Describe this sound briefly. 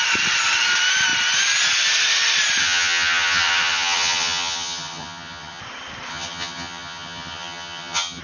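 Belt polisher running a 400-grit belt with rouge against a crankshaft rod journal turning in a crankshaft grinder, polishing it down to final size.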